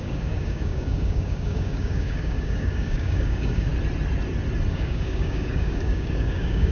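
Steady low outdoor rumble with a faint high whine running through it.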